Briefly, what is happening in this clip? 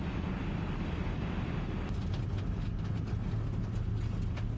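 A car driving on the road, with a steady engine hum and tyre noise heard from inside the car.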